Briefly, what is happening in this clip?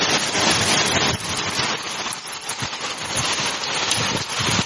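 Small hailstones falling with heavy rain.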